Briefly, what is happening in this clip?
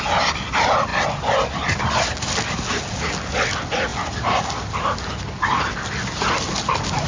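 A dog's short, repeated play noises while it wrestles and chases with a small pig, with scuffling and clicks from their tussle.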